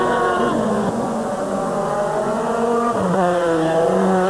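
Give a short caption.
GT race car engines at high revs on track, held steady with the pitch sliding slowly.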